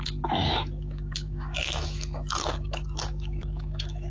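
Close-miked chewing and biting of spicy fried rohu fish, with wet mouth clicks and crunching. There is a louder crunch about half a second in and a couple more around two seconds.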